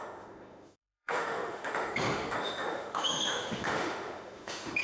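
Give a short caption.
Table tennis ball clicking back and forth off the bats and the DONIC table in rallies, with short pauses between points.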